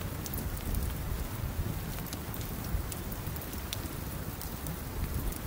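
Wood fire burned down to glowing embers, smoldering and crackling faintly: scattered small ticks and pops, several a second, over a soft hiss.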